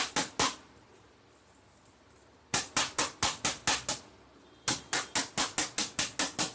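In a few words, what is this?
keyboard tapping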